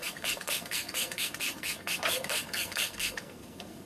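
Pixi Makeup Fixing Mist pump bottle spritzed at the face again and again, a quick run of short hissing sprays that stops about three and a half seconds in.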